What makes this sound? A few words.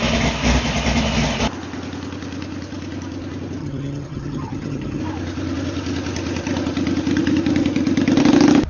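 car engine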